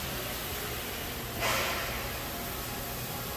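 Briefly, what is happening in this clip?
Fanuc RoboDrill Alpha T10-C vertical machining center running with a steady hum, broken by loud hissing bursts.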